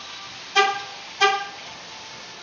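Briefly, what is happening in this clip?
2012 Jeep Patriot being remote-started.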